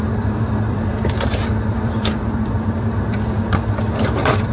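Steady low hum of a car's idling engine heard inside the cabin, with scattered light clicks and jingles of small objects being handled.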